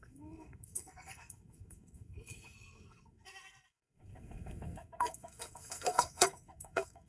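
A wavering animal call sounds a few times in the first half. After a short break, a wood fire crackles with sharp pops, along with a fast, evenly repeating chirp.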